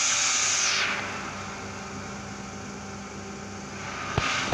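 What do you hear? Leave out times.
Milking machine vacuum pump unit running steadily.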